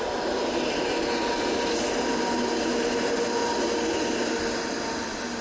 Soundscapes > Urban
Passing Tram 18
urban, trolley, city, field-recording, traffic, street, outside, tram